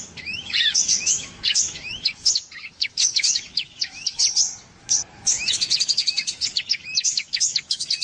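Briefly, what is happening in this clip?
Small-bird lure recording.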